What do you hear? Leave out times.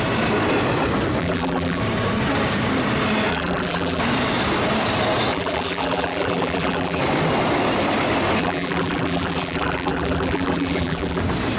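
Freight train rolling past close by, with steady wheel and rail noise and clacking over rail joints, and faint wheel squeal now and then.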